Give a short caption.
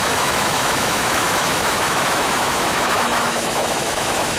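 Wind rushing over the microphone of a camera on a moving motorcycle, loud and steady, with the motorcycle's engine faintly under it, its pitch rising slowly.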